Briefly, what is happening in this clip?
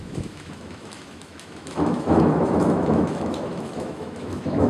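Thunderstorm: steady rain hissing throughout, with rolling thunder.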